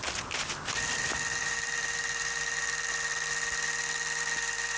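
A few footsteps in the first second, then a steady motor hum with a high whine that carries on unchanged.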